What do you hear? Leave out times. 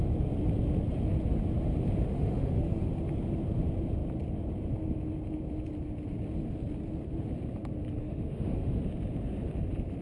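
Wind buffeting a helmet camera's microphone and the rumble of mountain bike tyres on a dirt trail during a descent.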